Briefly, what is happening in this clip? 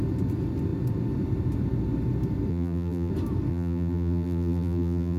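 Steady low roar of a Boeing 757-200's engines and rushing air, heard from inside the passenger cabin, with a faint steady hum above it.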